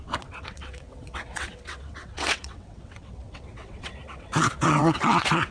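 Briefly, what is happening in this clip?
Small dog playing with a ball on asphalt: scattered scuffs, knocks and rustles of the ball and paws on the pavement.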